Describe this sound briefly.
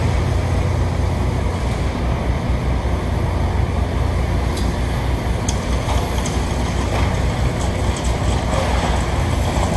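Heavy diesel excavator and truck engines running steadily at a demolition site, with occasional clanks and knocks of metal and debris.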